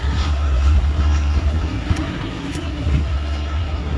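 Ice cream truck's engine running with a steady low rumble as the truck pulls away down the street.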